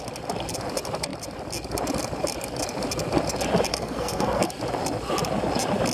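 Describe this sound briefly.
Cyclocross bicycle ridden over rough, bumpy grass: a continuous rattling clatter of chain, drivetrain and frame.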